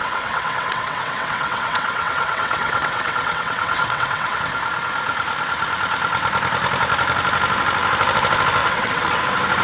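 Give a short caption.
Vladimirets T-25 tractor's air-cooled two-cylinder diesel engine running as the tractor drives over rough, overgrown ground.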